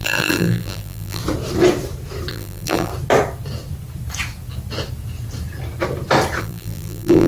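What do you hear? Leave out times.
A metal spoon clinking against a glass cereal bowl and a milk carton being handled and set down on a glass tabletop: a scatter of separate clinks and knocks.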